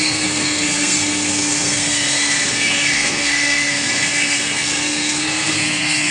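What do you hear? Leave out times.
Table-mounted circular saw ripping a log lengthwise: the motor and blade run with a steady whine that drops in pitch as the blade bogs down under the cut and climbs back up as the load comes off. This happens in two passes.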